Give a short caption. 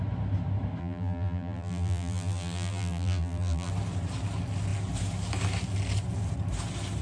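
A steady low hum.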